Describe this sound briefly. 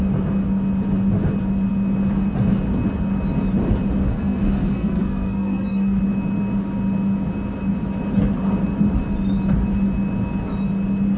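Steady running noise heard inside a Seoul Subway Line 1 electric commuter train moving between stations: a constant low hum with a faint steady higher whine and scattered light ticks.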